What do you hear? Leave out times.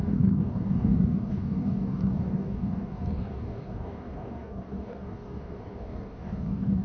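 Low, uneven rumble of wind buffeting an outdoor nest-camera microphone, rising and falling in strength. A few faint, short high-pitched bird calls come through now and then.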